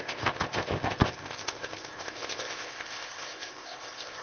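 A quick run of sharp knocks and clatter from a steel bowl and a large knife handled on a wooden chopping block in the first second or so, then a steady trickle of water from a tap running into a steel bowl.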